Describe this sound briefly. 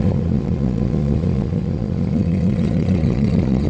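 Lamborghini Huracan's 5.2-litre V10 through a ROWEN full titanium exhaust: it fires up with a rev flare that falls back to a steady idle.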